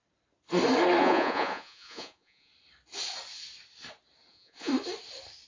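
A child blowing out hard through the nose to clear it, three forceful rushes of breath; the first is the longest and loudest.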